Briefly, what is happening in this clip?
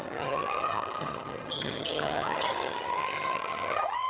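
Live basketball game sounds echoing in a gym: a ball dribbling, sneakers squeaking on the hardwood court, and players' and onlookers' voices.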